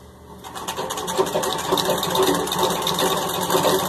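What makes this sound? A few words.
sewing machine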